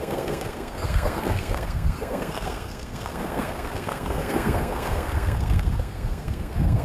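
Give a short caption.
Wind gusting on the microphone in low rumbles that come and go, over the steady rush of a river.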